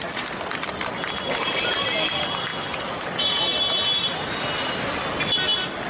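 Outdoor crowd noise: many voices talking and calling out at once, with no single clear speaker, growing louder a little past halfway.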